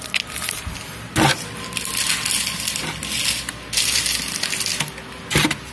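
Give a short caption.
Clear plastic packaging bag crinkling and tearing as it is cut open with a knife, with irregular sharp crackles and snaps throughout.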